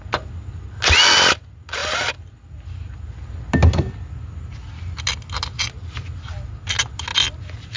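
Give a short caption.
Cordless drill-driver with a T30 Torx bit spinning out the screws that hold an ignition coil down.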